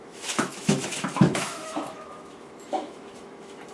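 Dog whining briefly, with a thin high whine about one and a half seconds in, amid several short clicks and knocks about half a second to three seconds in.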